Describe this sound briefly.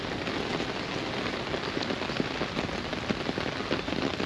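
Steady rain falling, a constant patter with many separate drop ticks.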